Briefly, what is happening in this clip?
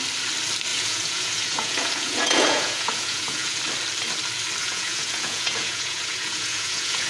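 Chicken pieces and onions frying in a pot with a steady sizzle, stirred with a wooden spoon.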